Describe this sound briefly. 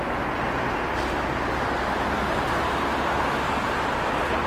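Steady road traffic on a wide city road.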